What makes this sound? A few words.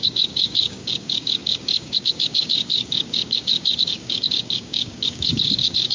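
cricket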